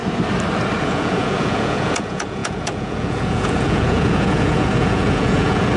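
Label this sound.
van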